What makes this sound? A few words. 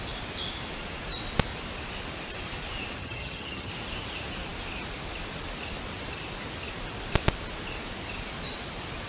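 songbird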